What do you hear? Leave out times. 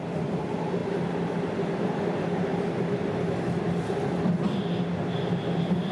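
Toronto TTC Line 1 subway train running at speed through the tunnel, heard from inside the passenger car.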